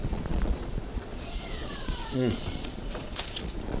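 A man chewing a mouthful of cheesesteak, then an appreciative "mmm" hum about halfway through, the loudest sound. Just before the hum comes a short falling whine-like tone.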